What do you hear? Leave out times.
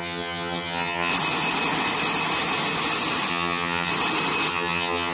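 Airport pushback tug's diesel engine running steadily.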